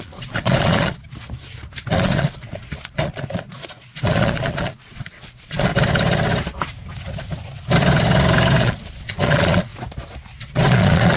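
Industrial sewing machine stitching a foam-backed vinyl seat panel in short runs of about a second, stopping and starting again many times.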